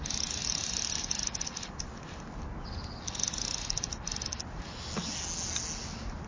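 A fly reel's click drag ratcheting in three spells of rapid, high-pitched clicking while a strong hooked rainbow trout is played on a fly rod.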